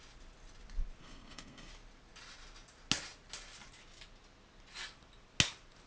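Scissors snipping through chicken-wire mesh, each cut wire giving a sharp metallic snap. There is a handful of snips, the loudest about three seconds in and near the end.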